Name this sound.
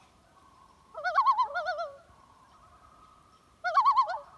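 bird call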